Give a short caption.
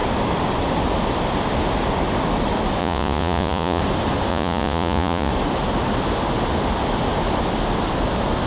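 River rapids rushing over rocks close to the microphone: a steady, loud, unbroken rush of whitewater.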